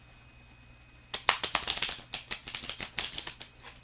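A deck of tarot cards being shuffled by hand: a quick, dense run of card flicks and snaps starts about one and a half seconds in and lasts about two seconds.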